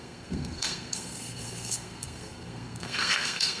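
Paper sticker being handled and pressed onto a planner page: light rubbing and rustling of paper with a few small clicks, the sharpest about a second in, likely from fingernails on the sticker.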